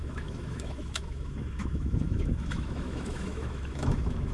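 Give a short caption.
Small aluminum fishing boat on the water: a steady low rumble of wind and water, with a few faint clicks.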